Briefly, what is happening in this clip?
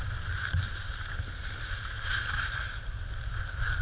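Wind rushing over a GoPro Hero3 camera during a ski run: a steady low rumble with a hiss above it, dropping out briefly several times.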